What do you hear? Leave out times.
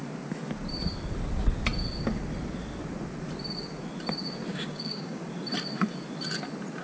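Scattered light clicks and taps of small metal and plastic parts as a chainsaw's chain brake band and lever assembly are worked by hand into the crankcase. A cricket chirps steadily behind, in evenly spaced chirps.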